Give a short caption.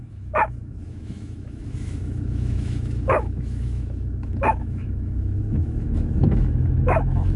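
Steady low road and engine rumble inside a moving car's cabin, broken by about ten short, sharp sounds at irregular intervals.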